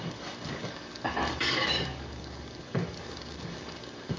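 Pancakes frying on an electric griddle, a steady soft sizzle. About one and a half seconds in there is a louder burst of handling noise, and a short knock comes about three seconds in.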